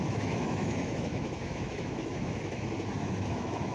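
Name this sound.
passing train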